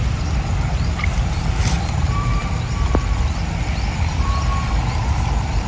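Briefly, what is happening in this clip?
Steady low outdoor rumble with a faint hiss, crossed by a few faint short high calls and light clicks.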